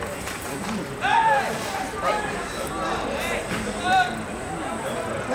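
Shouted calls from voices across an open sports field: several short shouts, the loudest about a second in, over a steady background noise.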